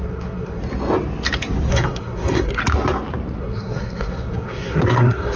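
Handling of a cassette deck's tape transport mechanism: a few scattered clicks and knocks over a low hum, the loudest about five seconds in.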